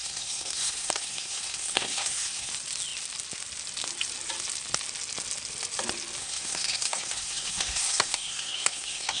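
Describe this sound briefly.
Apple fritters frying in hot oil in a frying pan over an open wood fire: a steady sizzle with frequent crackling pops, and a few scrapes of a metal spatula in the pan as they are turned.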